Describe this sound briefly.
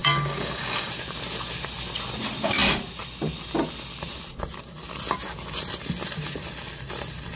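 Wooden spoon stirring a boiling cream sauce in a pan as a stick of butter melts in, over a faint bubbling. The spoon gives a few light knocks and scrapes against the pan.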